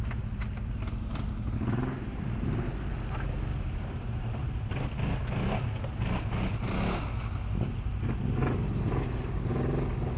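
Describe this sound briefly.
CFMoto 600 cc quad's engine running at low, varying revs while it crawls over rough off-road ground, with frequent knocks and rattles.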